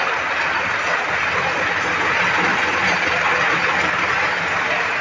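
Tractor engine running steadily, driving a poultry feed mixer through its shaft coupling and belt pulley: a constant mechanical noise with no change in speed.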